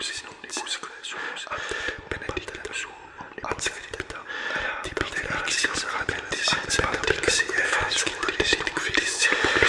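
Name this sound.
whispering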